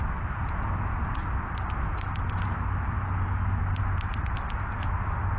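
Animals feeding at a backyard feeder: quick, sharp clicks and taps of seeds being pecked and cracked, in two flurries about one and a half and three and a half seconds in. A steady low hum and a background hiss run underneath.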